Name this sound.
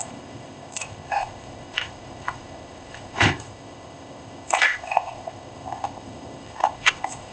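computer mouse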